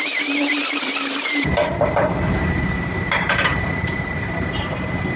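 A hand-held air tool running with a loud hiss and a wavering whine for about two seconds, then cutting off suddenly. A low rumble, a faint steady whine and a few light clicks follow.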